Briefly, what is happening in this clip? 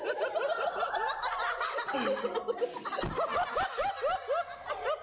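Boys' stifled laughter: quick, repeated snickers and giggles forced through pursed lips.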